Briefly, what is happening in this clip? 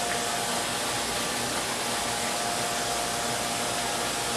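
Steady hiss with a constant hum running under it, the sound of saltwater aquarium pumps and filtration.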